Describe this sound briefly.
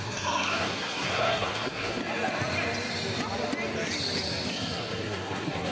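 Live indoor basketball: a ball bouncing on the hardwood court amid players' calls and spectators' voices, echoing in a large sports hall.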